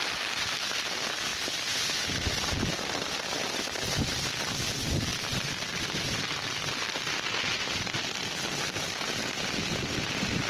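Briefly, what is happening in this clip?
Heavy rain pouring down on open ploughed farmland, a dense steady hiss.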